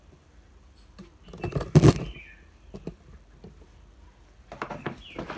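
Hard plastic tool case being handled on a tiled floor: one loud knock about two seconds in, then light clicks and taps near the end.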